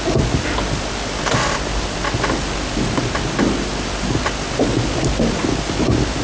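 Irregular light clicks and knocks of actresses moving on a stage, footsteps and props being handled, over the steady hiss and hum of the recording.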